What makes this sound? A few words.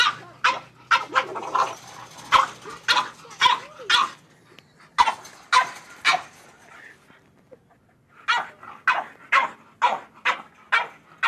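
dog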